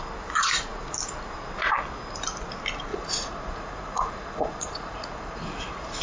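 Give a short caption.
Close, soft eating sounds of mashed potato in beef sauce: wet chewing and lip smacks, with a plastic spoon now and then clicking and scraping in a paper cup.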